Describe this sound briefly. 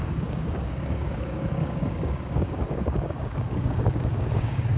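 Honda CG 125 motorcycle's single-cylinder engine running as the bike rides along the road, with wind rush on the microphone. The engine note swells a couple of times with the throttle.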